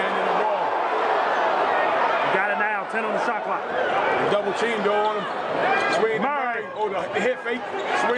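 A basketball bouncing repeatedly on a hardwood court during live play, amid the voices of players and crowd in the gym.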